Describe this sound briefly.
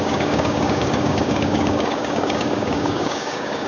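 V-twin motorcycle engine running at low road speed.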